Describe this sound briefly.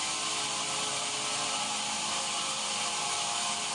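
Large band sawmill blade cutting lengthwise through a big mahogany log as the carriage feeds it, making a steady high hiss with fainter shifting tones beneath.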